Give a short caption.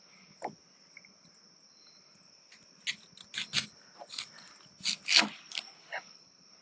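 Onion being peeled and sliced with a kitchen knife on a plastic cutting board: irregular crisp crunches and knife taps.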